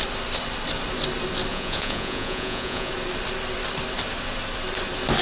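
Small scissors snipping through cotton appliqué fabric close to the stitching, a run of light snips about three a second, then a few scattered snips. Near the end comes a louder rustle as the fabric is handled.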